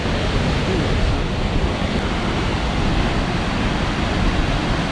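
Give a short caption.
Steady rushing noise with wind buffeting the microphone, the level rising and falling a little.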